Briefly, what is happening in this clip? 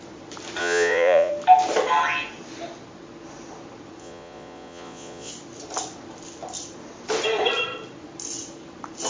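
Plastic clicking and rattling from the spinner on a Playskool ride-on toy's steering handle as a toddler turns it, in scattered bursts.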